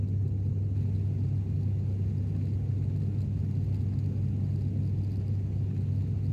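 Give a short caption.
Steady drone of an airliner's engines and rushing air heard inside the passenger cabin in flight, a constant low hum.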